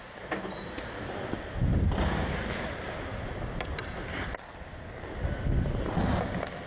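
Ice-hockey skate blades scraping and carving across rink ice, with several sharp clicks of sticks and puck. Heard from a helmet-mounted camera, with a low wind rumble on the microphone from about one and a half seconds in as the skater moves.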